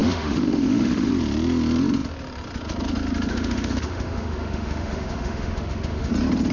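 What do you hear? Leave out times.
300 cc two-stroke dirt bike engine revving up and down under constant throttle changes, with short drops in between.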